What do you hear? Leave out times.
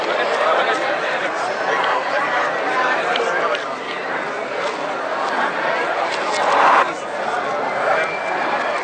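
Indistinct chatter of many overlapping voices in a crowded room.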